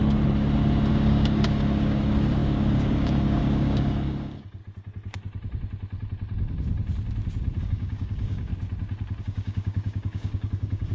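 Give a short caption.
Side-by-side utility vehicle's engine running as it is driven.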